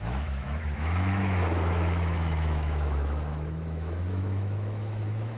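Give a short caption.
GAZ-69A's four-cylinder side-valve engine revving hard as the jeep accelerates and swings around on loose dirt, with a hiss of dirt thrown from the tyres.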